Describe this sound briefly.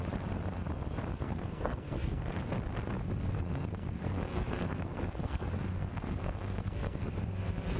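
DJI Phantom quadcopter's electric motors and propellers running as it lifts off and climbs, heard close up through the camera mounted on it: a loud steady buzzing hum over a rush of air.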